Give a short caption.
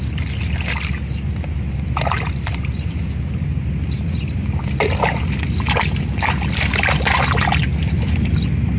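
Water sloshing and splashing now and then over a low steady rumble.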